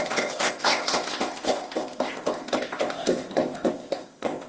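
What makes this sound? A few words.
applause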